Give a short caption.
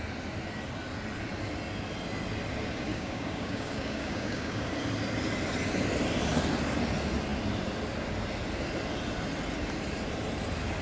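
Double-stack intermodal freight train rolling past, its container well cars making a steady rumble and clatter of wheels on rail.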